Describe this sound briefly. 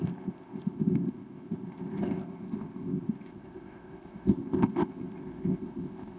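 Muffled underwater water noise: irregular gurgling and swishing surges.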